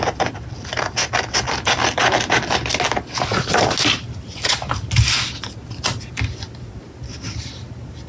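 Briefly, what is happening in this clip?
Paper rustling and rubbing as planner pages are shifted and a paper sticker is handled and smoothed onto a page.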